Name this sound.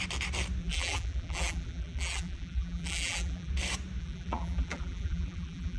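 nail file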